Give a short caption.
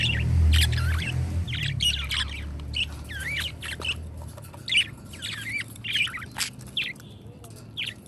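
A flock of budgerigars chirping and warbling, many short overlapping chirps and squawks running on without a break.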